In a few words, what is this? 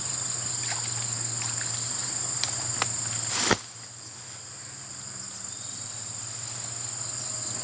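pouring water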